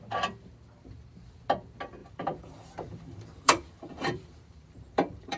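Scissor jack being wound down by hand with its metal crank rod: a string of irregular metal clicks and clinks as the rod turns in the jack's eye, letting the jack down.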